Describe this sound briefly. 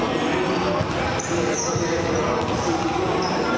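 Live basketball game sound in a large gym: a basketball bouncing on the court among players' voices calling out, all echoing in the hall.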